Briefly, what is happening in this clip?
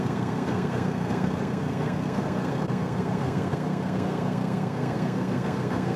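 An engine idling steadily: a constant, unbroken drone with a low hum under it.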